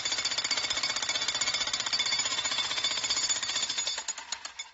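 Jackhammer pounding into a mortared fieldstone chimney, breaking the stonework away in a fast, steady rhythm. About four seconds in it slows into separate, weaker strokes and stops.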